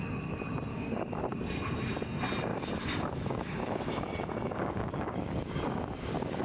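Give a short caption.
F-16 Fighting Falcon's single jet engine running as the fighter lands and rolls out on the runway: a steady, loud rumble with a high whine.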